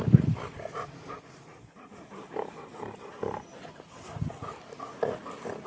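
Young Doberman pinschers playing together over a rubber toy: scattered short, soft dog noises, with a louder low sound right at the start.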